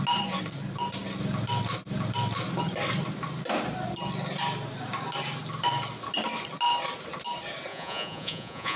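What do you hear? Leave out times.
A metal spoon scraping and clinking against the inside of a pressure cooker as almonds, cashews and fox nuts are stirred and roasted in ghee.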